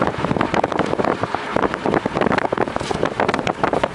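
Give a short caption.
Road and wind noise inside a moving car.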